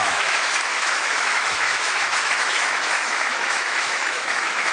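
Audience applauding, a dense and steady wash of clapping.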